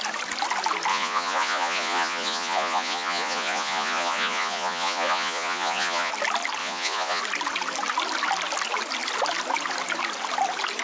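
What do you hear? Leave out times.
Running water trickling steadily, like a small stream, in a constant flow without pauses.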